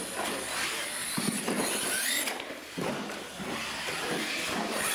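Losi LMT radio-controlled monster truck running over the track: a thin electric-motor whine with faint short rising pitches, over a steady hiss of tyres and hall noise.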